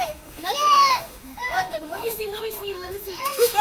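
Several children's voices talking and shouting over one another, with a loud, high-pitched shout about a second in.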